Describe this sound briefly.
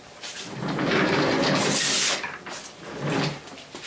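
Gloves being pulled onto the hands.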